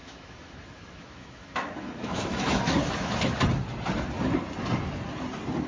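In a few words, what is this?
truck crash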